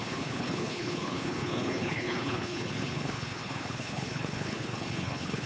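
A steady low engine rumble with a fast even pulse, like a motor vehicle running nearby, under outdoor background noise.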